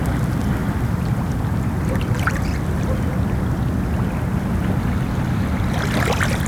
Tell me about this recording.
Swans and noise from harbour in the evening